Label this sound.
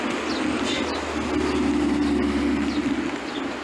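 street traffic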